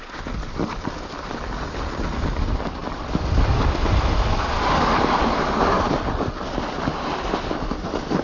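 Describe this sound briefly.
Wind rushing over the microphone with the steady rolling noise of mountain bike tyres on snow and ice.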